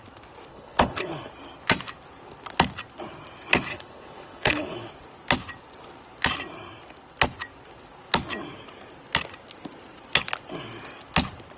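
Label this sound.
pickaxe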